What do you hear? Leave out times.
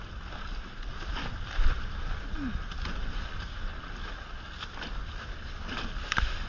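Wind rumbling on a head-mounted GoPro and water rushing past the hulls of a Hobie 16 catamaran under sail, with scattered clicks and knocks as the sheets are worked.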